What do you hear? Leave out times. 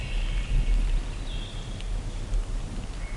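Small songbirds singing in open woodland.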